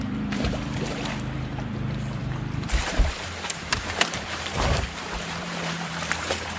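Low, steady mechanical hum from the bass boat's motor, whose note shifts about two and a half seconds in, with a few short knocks and thumps on the boat's deck.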